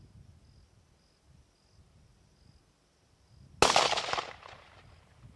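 A single hunting rifle shot about three and a half seconds in, a sharp loud crack with an echo that dies away over about a second. Faint insect chirping pulses steadily underneath.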